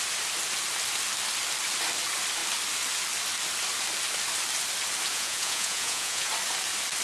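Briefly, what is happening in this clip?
Soft, steady rain: an even hiss of many drops, with an occasional single drop ticking a little louder.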